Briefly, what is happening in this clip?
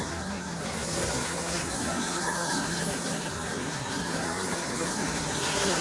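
A motor running steadily: a constant low hum over an even hiss, unchanging throughout.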